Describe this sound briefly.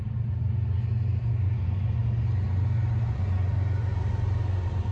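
Freight trains rolling past close by.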